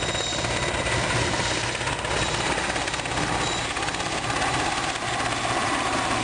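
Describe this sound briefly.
Helicopter running with a steady rapid rotor chop and turbine noise.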